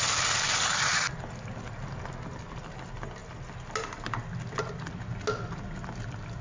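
Hot oil sizzling loudly as wet onion-garlic paste is poured into it, cutting off suddenly after about a second and a half. Then quiet, with a few light clicks as a spoon scrapes the last of the paste from the blender jar.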